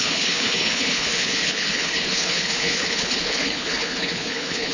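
N scale model train of BL2 diesel locomotives hauling a string of cabooses, running along the track: a steady faint motor hum with scattered light ticks from the wheels on the rails.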